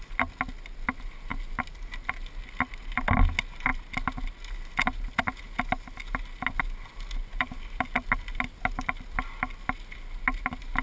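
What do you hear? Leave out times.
Loose GoPro camera mount rattling continuously on a mountain bike riding down a gravel trail, with a few sharper, louder knocks.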